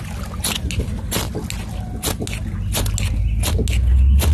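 Ferrocerium rod being struck repeatedly with a striker, about a dozen short sharp scrapes, two or three a second, throwing sparks onto a wax-infused fire starter to light it. A low rumble builds near the end.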